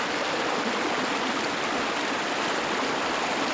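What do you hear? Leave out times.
Stream water rushing and churning over rocks in white water, a steady even rush.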